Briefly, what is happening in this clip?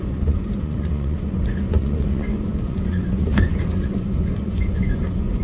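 A car driving slowly along a wet street, heard from inside the cabin: a steady low rumble with a constant hum, and a few sharp ticks.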